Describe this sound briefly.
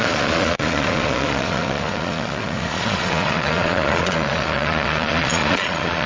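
Diesel engines of a Caterpillar tracked excavator and dump truck running steadily as the excavator loads soil.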